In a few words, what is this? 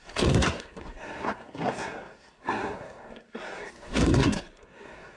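dirt bike kickstart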